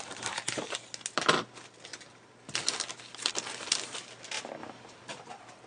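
Clear plastic kit bag crinkling and rustling as a plastic model sprue is handled, in two spells, with a single light click near the end.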